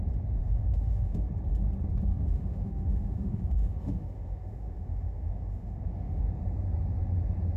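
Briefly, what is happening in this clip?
Steady low road rumble heard inside a rear-wheel-drive Dodge's cabin while driving on a snow-covered road, from the tyres and drivetrain. A few faint clicks and rattles sound here and there.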